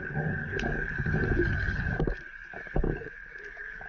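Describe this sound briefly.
Scuba regulator breathing underwater.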